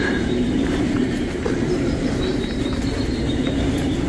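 Steady low background hum of an indoor room, with no distinct sounds standing out.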